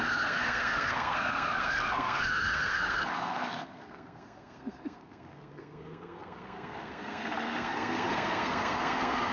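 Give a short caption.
BMW E36 3 Series sedan drifting.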